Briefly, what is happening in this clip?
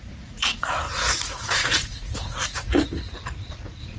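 Close-up eating of a curried chicken leg piece by hand: chewing with lip smacks, and irregular sharp crunches and snaps as the meat is bitten and pulled from the bone.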